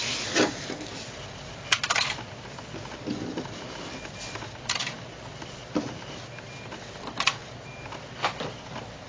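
Scattered light clicks, taps and rustles of hands handling small objects on a table, irregularly spaced about a second apart.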